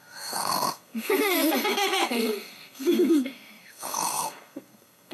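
A child laughing in a few bursts, with breathy gasps before and after the longest burst.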